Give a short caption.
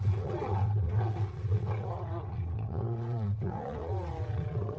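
Lions fighting: a continuous chorus of snarls and growls as lionesses of a rival pride attack an injured lioness.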